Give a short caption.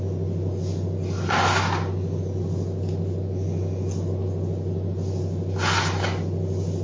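Steady low hum throughout.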